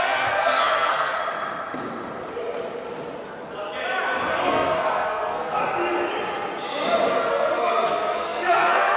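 Children's voices shouting across a large, echoing gym, with a few thuds of the ball on the wooden floor.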